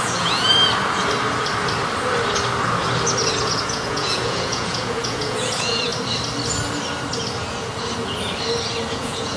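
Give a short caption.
Steady hiss of rain falling on leafy plants, with birds calling over it.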